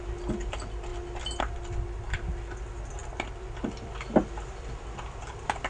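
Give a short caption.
Small terrier eating dry kibble from a small dish.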